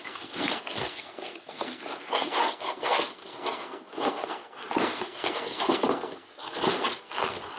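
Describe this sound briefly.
Hands working in a long cardboard shipping box on a wooden table.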